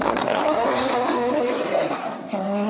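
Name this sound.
car engine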